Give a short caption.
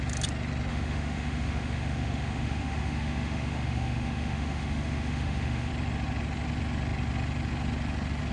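A vehicle engine idling with a low, even hum that holds steady without revving.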